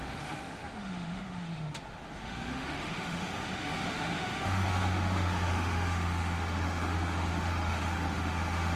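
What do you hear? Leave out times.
Heavy diesel engines of earthmoving machinery running under load with a deep, steady note, which rises and falls a few times as the throttle changes.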